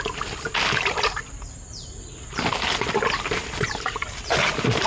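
Someone pushing on foot through forest undergrowth: leaves and brush rustle and crunch in irregular bursts, with a couple of sharp clicks a few seconds in.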